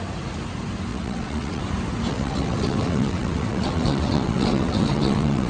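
Freight train of covered box wagons passing close by, with a steady rumble of steel wheels on rail. From about two seconds in there are short, high-pitched squeaks that repeat irregularly.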